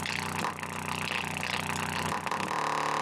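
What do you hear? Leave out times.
Bare 6x9 oval car speaker with no enclosure, playing a bass test track loud.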